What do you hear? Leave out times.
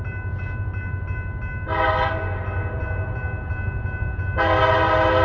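Freight locomotive air horn sounding a string of long and short blasts, led by Norfolk Southern SD70ACC 1810. The steady low rumble of the diesel locomotives runs underneath. The blasts grow louder as the train draws closer.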